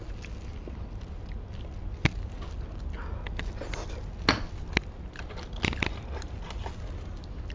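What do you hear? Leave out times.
Close-miked mouth sounds of a person eating soft braised beef bone marrow: wet chewing and smacking with irregular sharp clicks and short bursts.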